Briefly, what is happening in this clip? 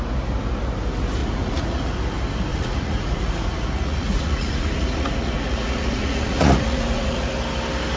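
Car engine idling steadily, a low even hum.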